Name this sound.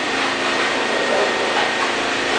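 electric fan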